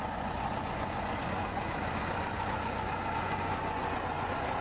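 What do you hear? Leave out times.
Small diesel engine of a narrow-gauge field railway locomotive running steadily as the locomotive rolls slowly past.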